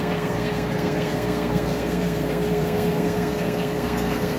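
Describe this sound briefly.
Aquarium filter or pump running steadily: a constant low hum under the wash of moving water.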